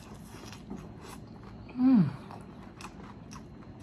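Chewing and lip smacks of a man eating a ranch-dipped chicken wing, with one short hummed "mm" that falls in pitch about two seconds in.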